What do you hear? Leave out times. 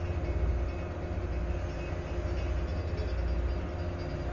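A motorboat's engine running steadily, heard from aboard on open water, with an uneven low rumble beneath the drone.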